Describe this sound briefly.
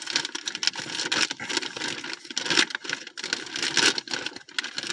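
A shipping package being cut and torn open, its packaging rustling and crinkling unevenly.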